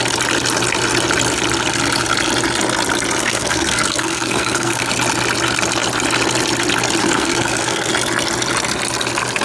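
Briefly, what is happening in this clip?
Garden hose stream pouring into the water trough of an evaporative swamp cooler, filling the reservoir before start-up.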